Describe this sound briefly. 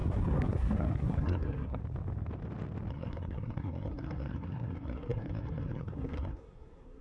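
Wind and road noise rushing over a camera mounted outside the cab of a moving Scania R520 timber truck, with the truck's running engine as a low rumble underneath.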